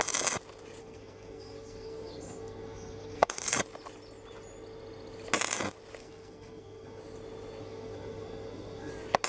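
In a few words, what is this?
arc welder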